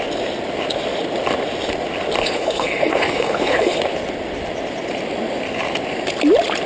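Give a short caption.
Steady rush of shallow stream water flowing past.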